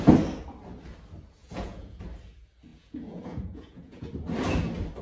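Wooden knocks and thumps from an IKEA BRIMNES bed frame and its slatted base being handled and pressed into place, the loudest knock about a third of a second in, with a longer scuffing noise about four and a half seconds in.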